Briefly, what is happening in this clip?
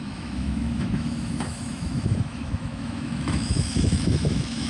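International Heil Durapack 5000 rear-loader garbage truck running in the distance.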